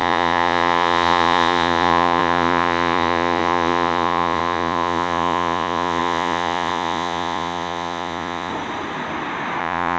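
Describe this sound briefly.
Bombardier M5000 light-rail trams running through a tram stop: a steady rolling and running noise that swells as a tram draws close.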